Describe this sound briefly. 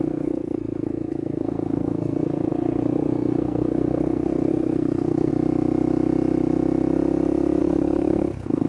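Honda dual-sport motorcycle engine running under way on a rough trail, pulling steadily.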